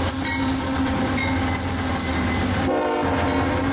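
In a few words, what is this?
train horn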